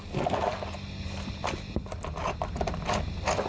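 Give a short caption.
Scattered clicks and knocks of handling.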